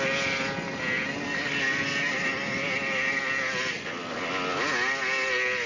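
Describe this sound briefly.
Dirt bike engine revving hard as it climbs a steep dirt slope, its pitch rising and falling with the throttle.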